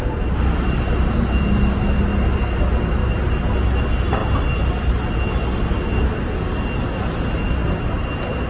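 Outdoor ambience: a steady low rumble under an even wash of background noise, with a thin steady high-pitched tone throughout.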